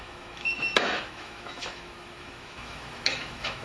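Hard plastic headlight assembly knocking and clicking as it is pushed home into the front of a Jeep Grand Cherokee, with a short squeak of plastic rubbing and then a sharp snap about a second in, followed by lighter plastic clicks near the end.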